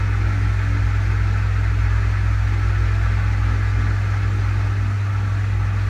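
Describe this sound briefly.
Steady low hum with an even hiss: background room noise with no clear events.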